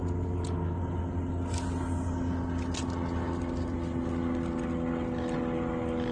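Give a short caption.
An engine running steadily throughout, its pitch drifting slowly.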